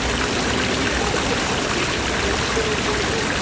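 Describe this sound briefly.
Water jets pouring from stone dragon-head spouts and splashing steadily into a pond.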